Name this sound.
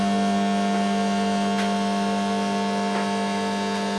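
hydraulic pump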